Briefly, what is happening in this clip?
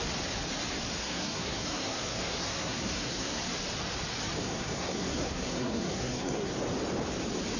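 Typhoon-force wind and driving rain: a loud, steady rushing noise with no let-up.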